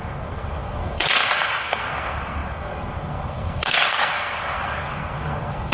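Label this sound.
rifle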